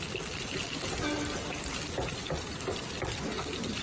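Bacon and pork embutido frying in a nonstick pan, the rendered bacon fat sizzling steadily with scattered sharp pops, while a wooden spoon stirs the bacon.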